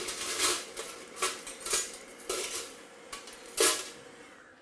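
Metal kitchen utensils and cookware clinking and clattering as a spoon is picked out and handled: about six sharp knocks, the loudest near the end.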